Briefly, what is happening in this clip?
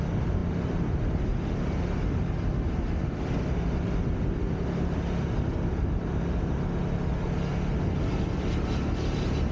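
Honda Click scooter's single-cylinder engine running steadily under way, heard from on board.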